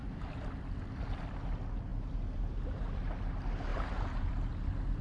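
Wind rumbling steadily on the microphone, with a faint wash of sea behind it.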